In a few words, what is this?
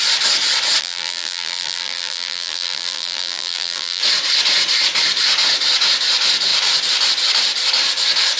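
hand sanding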